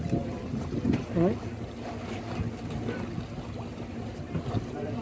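Electric tour boat under way on a lake: the steady hum of the boat and the wash of water. Indistinct voices are heard briefly in the background.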